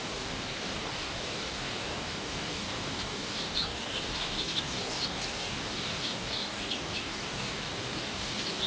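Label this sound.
bird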